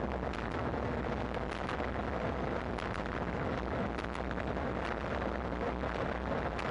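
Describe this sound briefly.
Wind buffeting the microphone of a moving e-bike with steady rolling noise, broken by frequent short clicks and rattles.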